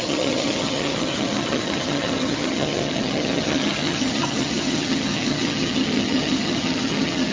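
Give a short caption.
Refrigerant recovery machine running steadily, its compressor chugging a little as it pulls liquid refrigerant.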